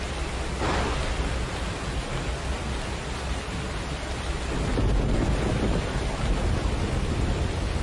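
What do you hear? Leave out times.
Steady heavy rain.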